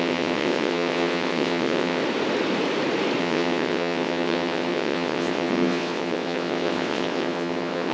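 Fast, shallow river water running over rocks: a steady rush of flowing water.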